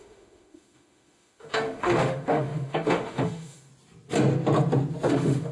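Microwave oven's wood-grain outer cabinet cover being slid back onto the chassis: two rough bouts of scraping and rattling, about two seconds each, the second starting with a sharp knock.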